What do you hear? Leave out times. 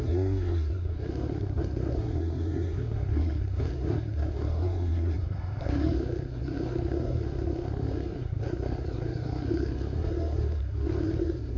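Off-road trail motorcycle engine running continuously, its pitch wavering slightly with the throttle, with occasional knocks and clatter from the bike.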